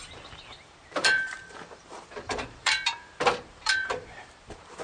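Irregular sharp metal clanks and clinks, some ringing briefly, from an engine hoist and its chain as a hanging GM 4.3 L V6 is worked into a van's engine bay.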